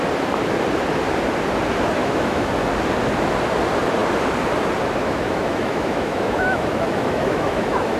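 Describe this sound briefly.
Small wind-driven waves washing steadily onto the shore at the water's edge.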